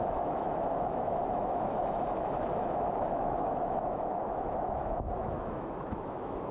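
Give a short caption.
Mountain stream water rushing and cascading over rocks and small falls, a steady rush of water.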